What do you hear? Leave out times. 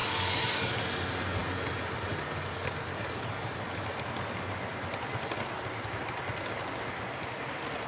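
Model train passing close by.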